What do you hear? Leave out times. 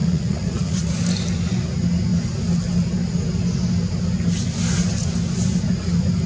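Steady outdoor background noise: a constant low rumble with a steady high-pitched drone above it, broken by a few short, high chirps.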